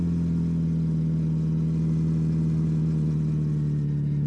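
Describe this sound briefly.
Kawasaki Z900RS inline-four engine through its stock exhaust, running under way on the road.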